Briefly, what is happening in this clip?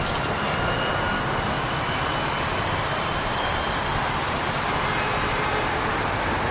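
Steady road traffic noise: cars and other motor vehicles passing on a busy city street, with a low rumble of engines and tyres.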